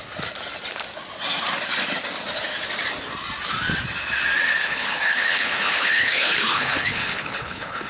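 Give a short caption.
Traxxas E-Revo Brushless Edition RC monster truck's brushless electric motor and drivetrain whining.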